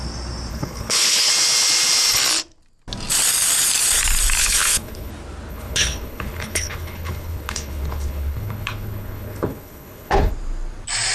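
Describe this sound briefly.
Power tools running in several short bursts, the first with a fast pulsing rhythm, with clicks and a sharp knock of tool parts being handled in between.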